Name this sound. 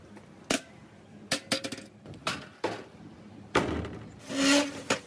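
marbles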